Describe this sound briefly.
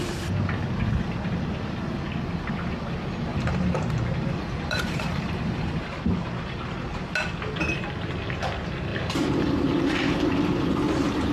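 Hot oil sizzling as food fries, with scattered clinks and scrapes of spoons, pots and lids.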